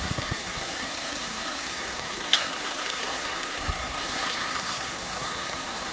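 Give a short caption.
Cars idling faintly while they wait at lowered level-crossing barriers, with a faint steady high hum throughout.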